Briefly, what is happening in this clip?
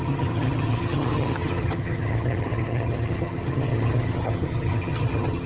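Aquarium filter pump humming steadily, a low mains-type hum with a faint higher tone over it and a couple of faint ticks.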